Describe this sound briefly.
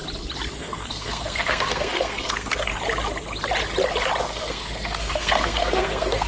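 River current swirling and splashing around a wading angler's legs.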